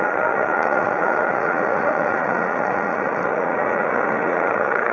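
Eurocopter EC155 B twin-turbine police helicopter flying overhead: steady rotor and engine noise with a constant high whine.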